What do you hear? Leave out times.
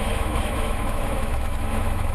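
Scooter riding at steady road speed, heard from a camera mounted on it: a steady engine drone under heavy, wavering wind rumble.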